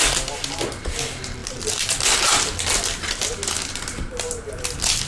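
Foil wrappers of 2020 Panini Contenders Football card packs crinkling as the packs are opened by hand and the cards pulled out: a run of sharp crackles, the loudest about two seconds in.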